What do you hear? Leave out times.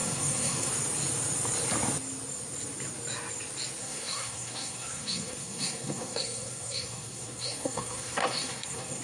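A steady, high-pitched insect chorus.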